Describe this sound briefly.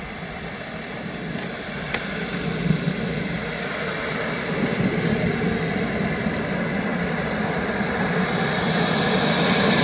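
KingTech K45 model jet turbine in a JTM Viper RC jet, running with a high whine that grows louder as the jet rolls along the ground toward the listener.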